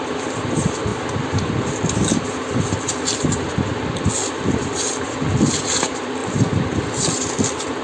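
A paper cupcake liner crinkling and rustling as it is peeled off a marble cupcake, with many small irregular crackles over a steady background hum.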